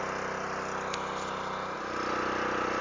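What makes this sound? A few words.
lawn mower engine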